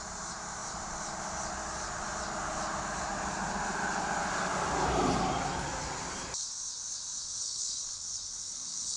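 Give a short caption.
Cars passing on a road, one sweeping by with a falling pitch, over a steady high chorus of insects. The sound changes abruptly several times.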